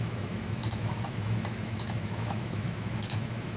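Computer mouse clicking: sharp quick double clicks about once a second, over a faint steady low hum.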